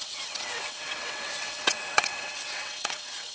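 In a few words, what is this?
pressure washer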